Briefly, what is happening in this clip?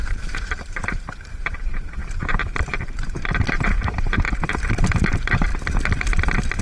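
Mountain bike descending a loose, rocky trail: continuous clattering and rattling of the bike over the stones, with low wind rumble on the microphone of a body-mounted action camera.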